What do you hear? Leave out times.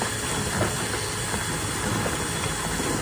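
A power drill spins a flexible dryer-vent cleaning rod and brush in the duct, giving a steady mechanical whir.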